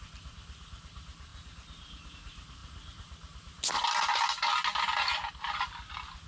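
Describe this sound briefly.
Two slingshot hits on empty drink cans.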